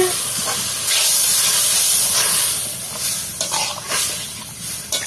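Fried prawns and freshly added coconut milk sizzling in a metal kadai while a metal spatula stirs them. The sizzling hiss surges about a second in, then slowly dies down, with a few light scrapes and taps of the spatula on the pan.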